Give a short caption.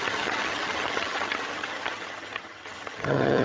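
Crackling surface noise in the style of an old film soundtrack.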